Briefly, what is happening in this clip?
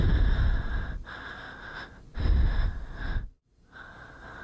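Heavy breathing close to a microphone.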